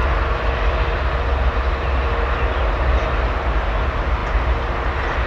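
Diesel-electric locomotive of an approaching passenger train, heard from a distance as a steady low rumble.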